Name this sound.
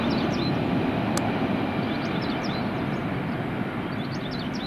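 jet airliner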